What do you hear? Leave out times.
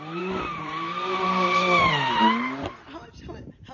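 BMW M4 Competition's twin-turbo straight-six revving up and falling back again and again as the car drifts, with the rear tyres squealing in long held notes.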